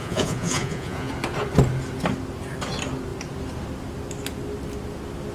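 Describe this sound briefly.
Small craft pieces and tools being handled and set down on a desk.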